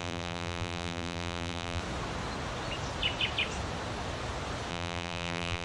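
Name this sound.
bird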